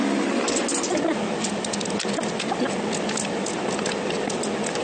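Domino tiles being set upright one at a time on a tabletop: a scatter of light clicks and taps, the sharpest about two seconds in.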